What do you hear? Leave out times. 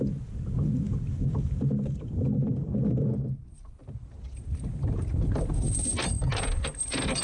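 Small outboard motor on an open boat. Low running sound and metallic clicks and rattles as the motor is handled.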